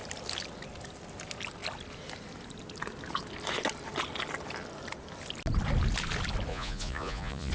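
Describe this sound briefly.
Shallow water sloshing and wet mud squelching under hands and wading feet, with irregular sharp wet slaps and splashes.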